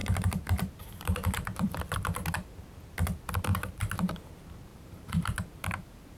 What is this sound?
Sound effects > Objects / House appliances
Typing this description on a Keychron K7 Pro mechanical keyboard, Gateron brown low-profile tactile switches. Recorded in a small room using Zoom H2n in mid/side mode. I make frequent errors and there is some breath noise as the mic is directly in front of my face.
brown, click, clicking, gateron, keyboard, keystroke, mechanical, mechanical-keyboard, switches, tactile, tap, tapping, type, typing